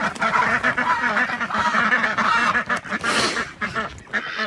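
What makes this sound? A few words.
duck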